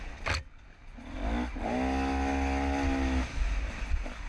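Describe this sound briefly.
Two-stroke KTM 300 dirt bike engine revving up and down again and again under hard riding, with an uneven low rumble underneath.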